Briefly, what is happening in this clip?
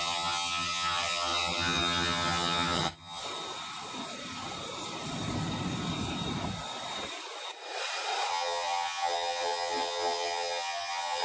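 F-35B Lightning II's Pratt & Whitney F135 jet engine running at ground idle: a steady rushing hiss with high, steady turbine whine tones.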